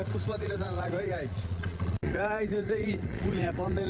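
Talking, not caught by the transcript, over a steady low rumble, broken by a sudden momentary dropout at an edit about two seconds in.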